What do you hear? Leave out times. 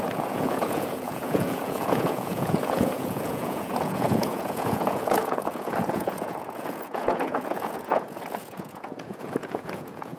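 Downhill mountain bike rolling fast over a rocky dirt trail, heard from a helmet camera: a steady rattle of tyres and bike with frequent clunks from rocks.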